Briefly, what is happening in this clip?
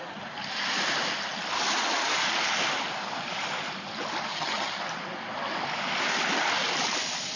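Small waves from a calm sea washing onto a sandy beach.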